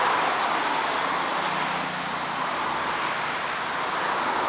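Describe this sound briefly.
Jet engines of an Airbus A320-family airliner coming in to land, a steady rushing engine noise that swells and eases slowly.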